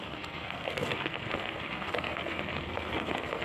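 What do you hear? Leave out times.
Riding noise of a bicycle on the move: a steady crackling hiss dotted with many small, irregular clicks and ticks.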